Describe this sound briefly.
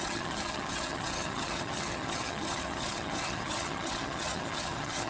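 Ford TW-25's six-cylinder turbo diesel running with its exhaust removed, so it sounds loud and unsilenced with a fast, even beat.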